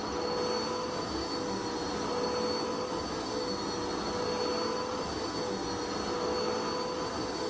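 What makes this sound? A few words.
vacuum cleaner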